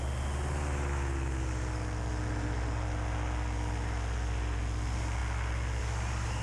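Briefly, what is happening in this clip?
EOS 150 paramotor engine and propeller running steadily in flight.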